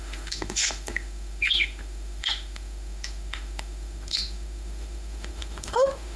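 Budgerigar giving short, soft chirps about once a second, with a brief gliding call near the end, followed by a loud short thump.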